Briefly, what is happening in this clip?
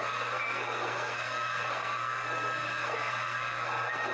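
Handheld electric mixer running steadily, a constant motor whine as it beats cake batter in a bowl.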